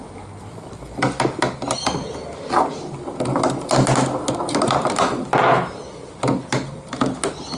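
AA batteries being pressed into a plastic battery holder on a smart lock's back unit: a string of irregular clicks and knocks as each cell seats against the spring contacts, with a louder scrape a little past halfway.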